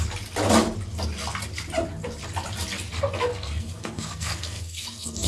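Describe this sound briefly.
Hand-washing cloths in a plastic basin in a stainless steel sink: water splashing and dripping as soapy cloths are wrung out.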